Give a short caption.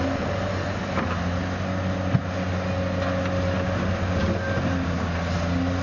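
Diesel engines of large hydraulic excavators running steadily under load while digging and loading rock, the pitch shifting a little as the hydraulics work. Scattered sharp knocks from the digging and dumping of rock come through over the engine sound.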